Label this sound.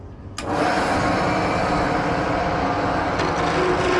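wood lathe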